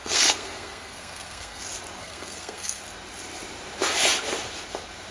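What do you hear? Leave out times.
Handling noise from a wooden guitar neck blank being moved and laid down on a workbench.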